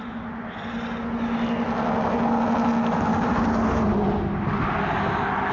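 A motor vehicle passing by, its engine and tyre noise building to a peak and then dropping in pitch as it goes past about four seconds in.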